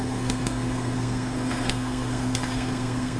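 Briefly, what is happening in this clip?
Computer mouse clicking a handful of times, several clicks coming in quick pairs, over a steady low electrical hum.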